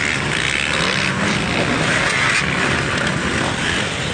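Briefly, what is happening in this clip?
Several off-road dirt bike engines running as the bikes ride past over the dirt track.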